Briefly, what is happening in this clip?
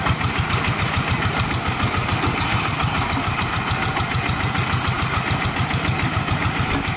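The single-cylinder diesel engine of a two-wheel walk-behind hand tractor running steadily, its firing beating evenly and rapidly, as the tractor moves through a flooded rice paddy on iron cage wheels.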